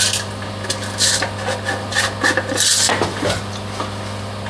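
Hands handling metal wire strippers, wires and a small plastic box of wire ferrules: scattered clicks and rustles, the sharpest about three seconds in, over a steady low hum.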